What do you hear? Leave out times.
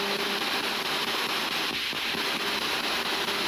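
Ghost box (spirit box) radio sweeping through stations: a steady loud hiss of static, rapidly chopped, with short broken snatches of tone.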